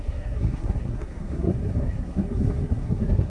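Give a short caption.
Sea water sloshing and splashing around a waterproof action camera sitting at the waterline, with wind on the microphone.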